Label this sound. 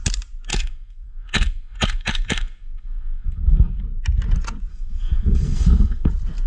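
airsoft gun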